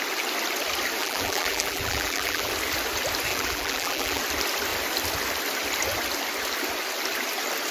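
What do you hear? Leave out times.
Brook (pârâu) flowing steadily: an even rush and babble of water.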